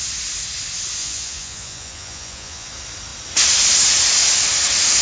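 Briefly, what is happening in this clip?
Steam hissing steadily from a saddle-tank locomotive's boiler, in steam at about 137 psi during its first steam test.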